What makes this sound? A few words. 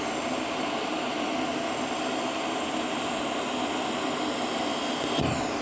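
fume extractor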